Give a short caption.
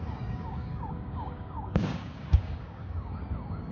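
Aerial fireworks shells launching and bursting: a string of sharp booms and bangs.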